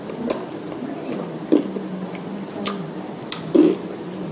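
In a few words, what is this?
hands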